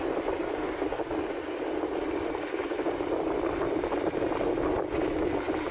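Steady rush of wind and road noise from a vehicle travelling along a narrow, rough rural road, with the vehicle's engine running underneath.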